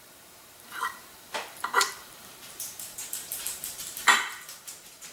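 Metal fork clinking and scraping against a ceramic plate while flaking apart a piece of grilled fish: several sharp clinks with a short ring, the loudest a little over four seconds in, and lighter taps between them.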